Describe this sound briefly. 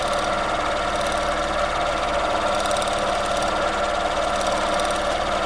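Sewing machine running steadily while free-motion quilting, its needle stitching through a quilt.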